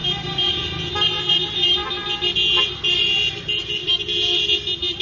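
Car horns in a vehicle caravan honking, several overlapping and held at steady pitches, over the rumble of traffic.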